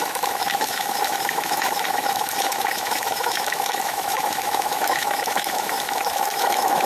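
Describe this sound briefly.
Underwater coral-reef ambience: a dense scattering of sharp clicks and crackles over a steady hum.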